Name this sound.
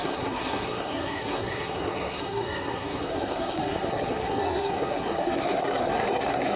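diesel locomotive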